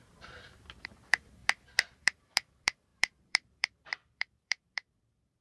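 A run of sharp, evenly spaced clicks, about three a second, that stops suddenly about four and a half seconds in.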